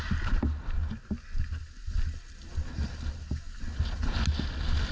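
Footsteps and brushing through tall dry grass, over a steady low rumble of wind buffeting a body-worn camera's microphone, with one sharp click near the end.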